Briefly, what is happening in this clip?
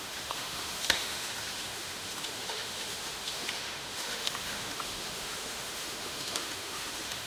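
Steady rain falling, with scattered small drip ticks.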